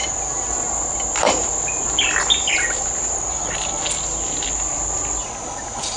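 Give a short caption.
Shallow river water sloshing and trickling as hands and feet move through it, with a steady high-pitched insect drone throughout. A handful of sharp clacks stand out.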